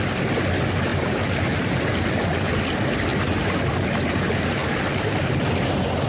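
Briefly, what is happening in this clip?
Clear mountain stream running over rocks and a pebble bed, with a small cascade spilling into a pool.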